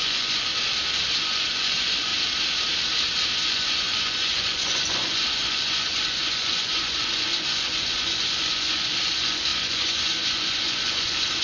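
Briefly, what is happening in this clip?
Motorized K'nex ball machine running steadily: its small motor, gears and chain lift make a constant mechanical whir, broken by a few short sharp clicks.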